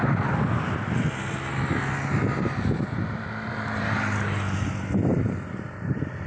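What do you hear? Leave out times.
Road traffic passing.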